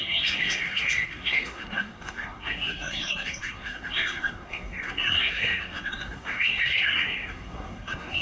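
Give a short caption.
Caged pied red-whiskered bulbuls calling and singing.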